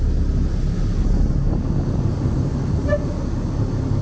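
Small river ferry's motor running with a steady low drone. Two short high beeps sound over it, about three seconds in and again near the end.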